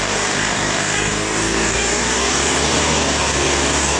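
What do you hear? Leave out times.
Toyota 2L 2.4-litre four-cylinder diesel engine idling.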